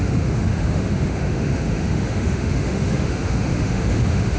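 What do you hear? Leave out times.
Wind buffeting the microphone as a steady low rumble, over the wash of surf breaking on the beach.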